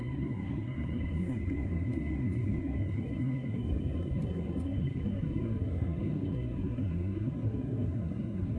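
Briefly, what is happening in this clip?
Steady jet engine and airflow noise heard inside an airliner's cabin as it climbs after takeoff.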